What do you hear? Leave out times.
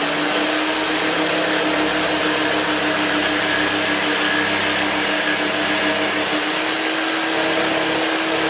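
Electric jigsaw running steadily as its blade cuts through clear acrylic sheet.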